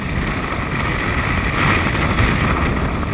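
Steady wind rumble on the microphone, with the open sea around a small fishing boat.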